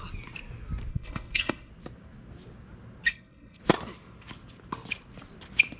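Tennis rally on an outdoor hard court: a series of sharp pops from racket strikes and ball bounces, the loudest a nearby racket hit about three and a half seconds in.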